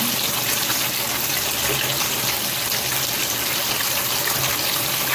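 Tofu deep-frying in hot oil in a wok: a steady sizzle with many fine crackles.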